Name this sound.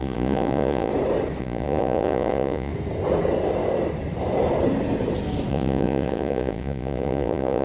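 train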